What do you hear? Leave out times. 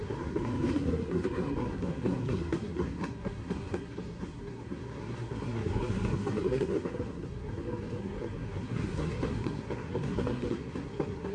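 Railroad cars of a passing train rolling by, the wheels clicking steadily over the rail joints with a continuous rumble underneath.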